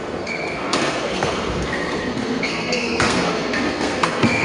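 Badminton rackets striking a shuttlecock, a few sharp hits with the loudest near the end, and short high squeaks of shoes on the court floor between them.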